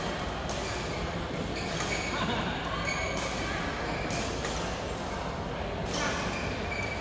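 Racket strikes on shuttlecocks across several badminton courts, sharp hits every second or so in a reverberant hall, over a steady wash of players' voices.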